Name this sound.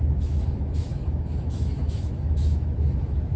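spray can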